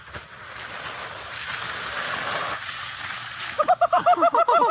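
A steady rushing hiss grows for about three seconds and breaks off. Near the end comes a rapid run of high-pitched laughter, about eight quick 'ha's a second, lasting just over a second.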